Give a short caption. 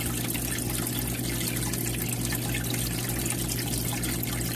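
Aquarium filter return water trickling and splashing steadily into the tank, over a low steady hum.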